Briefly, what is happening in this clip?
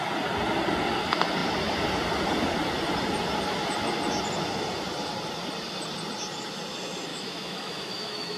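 Boeing 747-400 freighter's four jet engines rumbling as it rolls out along the runway after landing, fading steadily as it slows and draws away.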